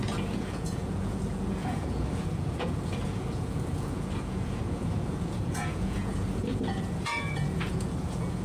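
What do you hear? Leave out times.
Fishing boat's engine and net-hauling machinery running with a steady low drone while a lobster gillnet is hauled.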